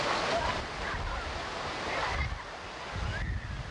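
Steady rushing, splashing water, with wind buffeting the microphone in low rumbles and faint distant voices.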